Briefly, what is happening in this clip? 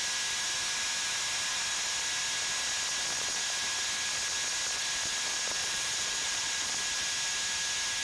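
Oats pouring from the fill auger into the grain tank of a John Deere T670i combine harvester: a steady hiss of falling grain, with a steady high whine from the running machinery.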